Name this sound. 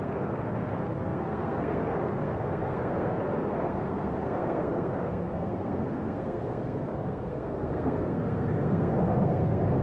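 rumble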